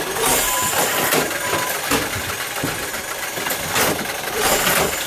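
Clockwork mechanism of an antique fire alarm telegraph automatic repeater running, giving off sharp mechanical clicks and clacks at uneven intervals over a low whirring.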